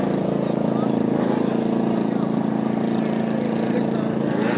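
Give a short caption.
KTM 300 two-stroke dirt bike engine running at a steady idle, its pitch holding level.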